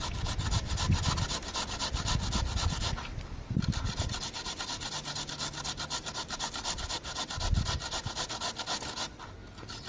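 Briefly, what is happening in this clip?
Knife scraping and rubbing against raw potatoes as they are peeled by hand, in continuous scratchy strokes.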